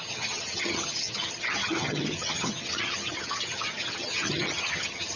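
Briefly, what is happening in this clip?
Kitchen tap running into a tub of water full of tomatoes, with splashing and sloshing as hands rub and turn the tomatoes under the stream. The flow is steady, with irregular louder splashes.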